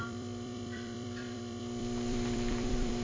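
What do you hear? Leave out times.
A steady humming drone of several held tones.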